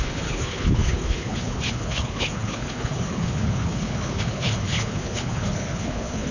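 Hand-held Y-peeler scraping the skin off a raw potato in a series of short, quick strokes, with a dull thump about a second in.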